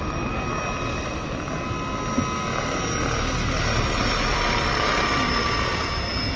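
Steady high whine of a large RC model helicopter, several even tones held over a low rumble.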